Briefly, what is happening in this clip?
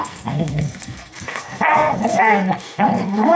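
German shorthaired pointer making play vocalizations while wrestling another dog.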